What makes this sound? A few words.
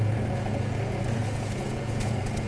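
hum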